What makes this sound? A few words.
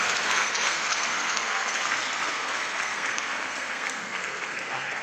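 applause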